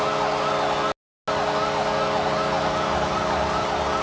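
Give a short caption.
Ice hockey arena goal horn sounding a steady chord, with a rapidly repeating siren-like wail over it and a cheering crowd beneath, marking a home-team goal.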